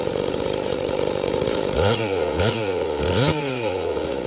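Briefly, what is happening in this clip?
Husqvarna 266 two-stroke chainsaw, freshly ported and fitted with a reworked muffler, running on its first start: the throttle is blipped over and over.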